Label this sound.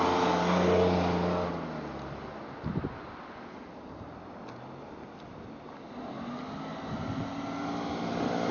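road traffic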